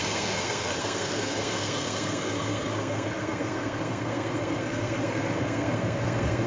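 Subaru Outback 3.6R's 3.6-litre six-cylinder engine idling steadily at operating temperature, with a constant low hum.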